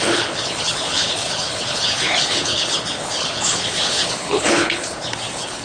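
A sow and her piglets grunting and squealing, with many short high-pitched piglet squeals over the grunts and a louder squeal a little before the end.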